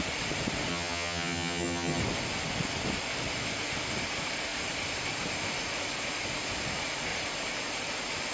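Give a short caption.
AA4C AA-360RD touchless car wash spraying high-pressure water and foam over a car with a steady hiss.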